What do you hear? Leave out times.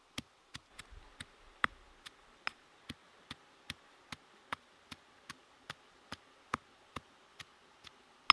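Pestle pounding red chili peppers in a stone mortar.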